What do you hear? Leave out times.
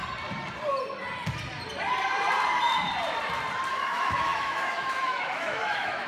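Basketball bouncing on a hardwood gym floor during play, repeated thuds under the voices of players and spectators, echoing in the large gym.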